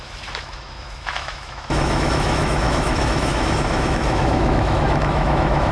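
Bulldozer's diesel engine running as it pulls on a stump with a wire rope, a few faint knocks at first. About one and a half seconds in, the engine noise jumps suddenly much louder and stays steady.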